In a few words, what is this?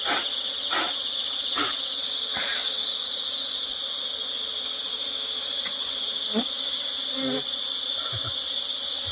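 insects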